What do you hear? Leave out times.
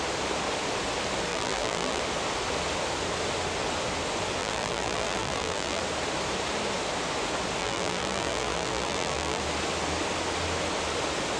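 Fast-flowing water rushing and churning in a steady, unbroken roar of noise.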